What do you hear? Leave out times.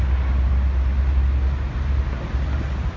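Wind rumbling on the phone's microphone.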